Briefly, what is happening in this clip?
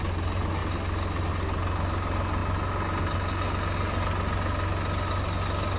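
Diesel tractor engine running steadily, heard close up from the driver's seat, with a constant low hum.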